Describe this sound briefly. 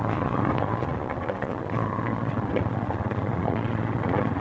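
Motorcycle engine running steadily at a low, even speed on a rough off-road track, with a few light knocks scattered through.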